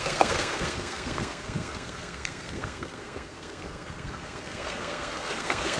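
Small sea waves lapping and washing against shoreline rocks, with wind buffeting the microphone in an irregular low rumble.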